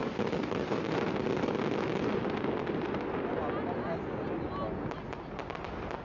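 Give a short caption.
Fireworks display.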